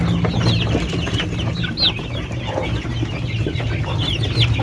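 A cage of young kampung chickens peeping, many short high cheeps overlapping, the loudest about two seconds in, over a low steady hum.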